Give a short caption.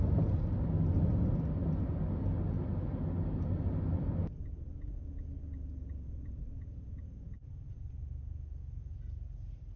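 Cabin noise inside a Mitsubishi SUV.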